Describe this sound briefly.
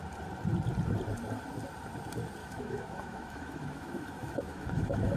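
Scuba diver's regulator breathing underwater.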